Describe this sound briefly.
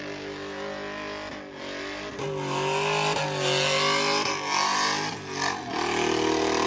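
Pickup truck's engine revving hard during a smoky burnout and donuts, its pitch rising and falling again and again as the driver works the throttle, over the hiss of spinning tyres.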